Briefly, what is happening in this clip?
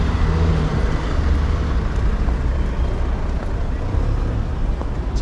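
Street traffic: cars passing on a cobbled road, under a steady low rumble.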